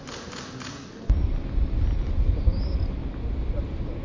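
A few sharp clicks in a quiet room. Then, about a second in, a sudden change to a steady low rumble of wind buffeting the microphone outdoors.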